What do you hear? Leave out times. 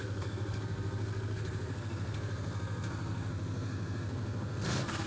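1974 Chevy K10's 350 small-block V8 running through open headers with a loud, deep exhaust rumble.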